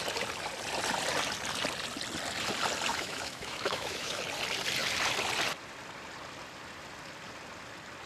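Water poured from a pot over a tray of whole raw chickens, splashing as hands scrub and rinse them. About five and a half seconds in it drops suddenly to a quieter, steady run of water.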